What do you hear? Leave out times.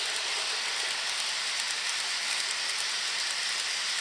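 Wheels of HO scale model freight cars rolling on the track, a steady rushing clatter like light rain.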